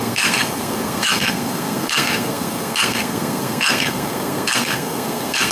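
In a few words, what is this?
lego robot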